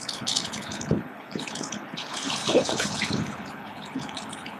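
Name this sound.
water splashing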